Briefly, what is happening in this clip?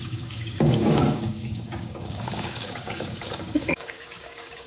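Sticky rice being washed in a metal basin at a kitchen sink.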